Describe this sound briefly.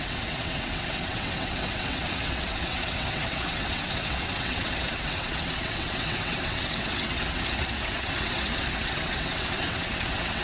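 Mapo tofu sauce in a hot sandwich pan over a gas burner, sizzling and bubbling as it comes up to a simmer, a steady hiss that grows gradually louder.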